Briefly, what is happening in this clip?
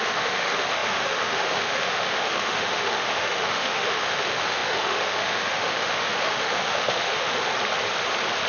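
Small woodland stream swollen with snowmelt, rushing over rocks and a low cascade.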